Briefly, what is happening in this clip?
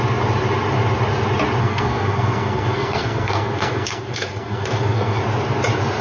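A wooden spatula stirring and scraping food in a frying pan.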